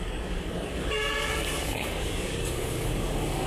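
A vehicle horn sounds once, a steady toot of just under a second, about half a second in, over a steady low background rumble.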